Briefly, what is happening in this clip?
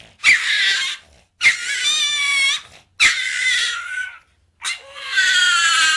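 A small dog and a cat scuffling: a harsh noisy stretch and a few short sharp sounds.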